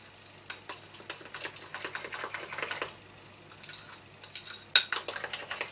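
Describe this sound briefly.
A spoon stirring thick powdered-sugar icing in a small glass bowl, scraping and clinking against the glass in spells of quick strokes.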